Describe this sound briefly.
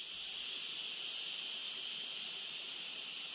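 Insects chirring in a steady high chorus.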